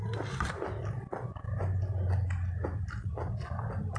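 Close-up mouth sounds of a person chewing a mouthful of rice and chicken: a run of short wet smacks and clicks, over a low hum that comes and goes.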